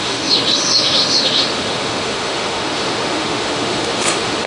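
A compound bow is shot about four seconds in, with one sharp snap of the string on release; a fainter knock follows less than half a second later. Before that, a bird sings a short run of quick high chirps over quiet outdoor ambience.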